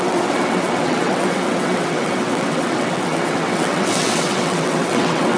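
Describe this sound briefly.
Hot steel rolling mill running: a loud, steady rumble of the rolling stand and roller table as a glowing slab is rolled, with a faint steady whine.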